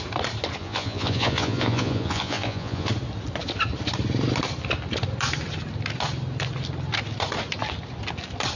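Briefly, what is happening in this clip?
Woven sepak takraw ball being kicked and juggled back and forth between players.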